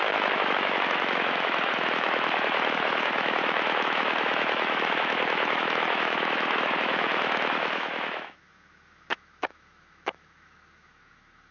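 Steady rushing in-flight cockpit noise of a Piper PA-11 Cub Special, engine and airflow, thin and band-limited as if picked up through the headset intercom. It cuts off abruptly about eight and a half seconds in, followed by three short clicks.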